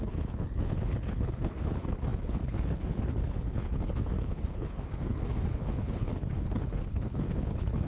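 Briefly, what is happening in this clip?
Steady heavy wind buffeting on the microphone of a camera riding on a moving Kawasaki Ninja 250. The bike's sound is buried beneath the rush.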